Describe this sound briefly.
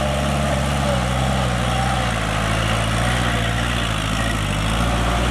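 Kubota L5018 tractor's diesel engine running under load as it drives a rear rotary tiller through a flooded paddy.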